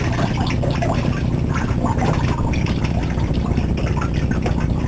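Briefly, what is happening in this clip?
A towel rubbing over wet hair and skin, with faint intermittent rustling over a low steady hum.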